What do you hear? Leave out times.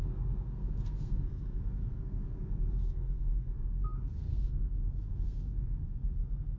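Cabin noise of a 2025 MG HS SUV driving on a wet street: a steady low rumble of tyres and engine.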